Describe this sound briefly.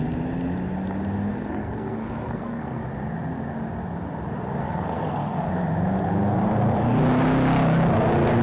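Sports cars accelerating past, engines revving with rising and falling pitch.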